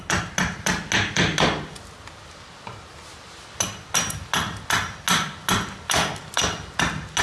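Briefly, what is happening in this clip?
Forged SIBIN axe taking quick, light chops down the sides of an upright stained-oak blank, shaving it into a furniture pin.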